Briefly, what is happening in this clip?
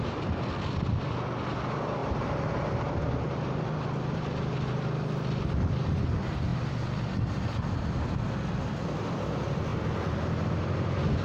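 Honda Forza 300 scooter's single-cylinder engine running steadily under way, with wind rushing over the camera microphone.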